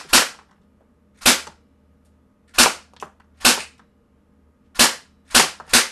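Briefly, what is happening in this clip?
KWC Mini UZI CO2 blowback BB gun firing single sharp cracks, about fourteen in all, spaced unevenly with some in quick pairs and threes. A fainter click follows some of the shots.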